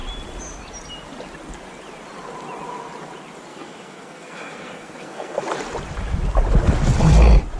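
Steady hiss of a flowing trout stream. From about six seconds in, loud low rumbling and knocking noise rises over it.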